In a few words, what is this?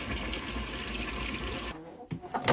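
bedding, chicken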